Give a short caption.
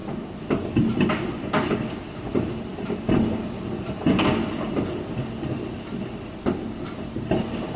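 Distant New Year's Eve fireworks and firecrackers.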